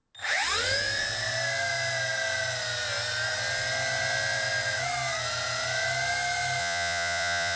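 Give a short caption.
JJRC Tarantula quadcopter's motors and propellers whining, heard from a camera mounted on the drone.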